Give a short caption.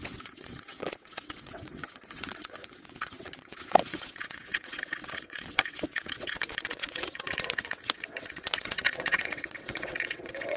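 Irregular scraping and rubbing as a glued plastic door covering is cut and pried free with a utility knife and plastic trim levers, with scattered sharp clicks.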